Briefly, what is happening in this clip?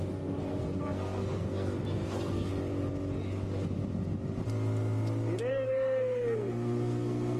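Motorboat engine running steadily at speed, with water and wind noise.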